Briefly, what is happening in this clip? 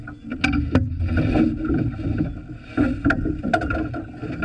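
Knocks and clatter on a small fibreglass boat as a person moves about the deck and handles fishing rods.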